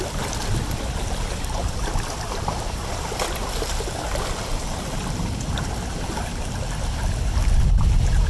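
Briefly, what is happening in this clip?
Distant thunder.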